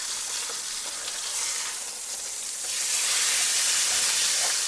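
Rib steak searing in a hot pan: a steady sizzle that swells louder about three seconds in.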